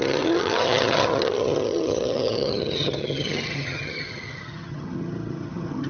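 Twin-turbo C8 Corvette V8 revving hard on the two-step at the drag-strip start line. It climbs, holds high and falls back, a high whistle sinks in pitch, and then it rises again near the end. The engine is running up on its own with the driver's foot on the brake, which she calls really weird and a car running super hot.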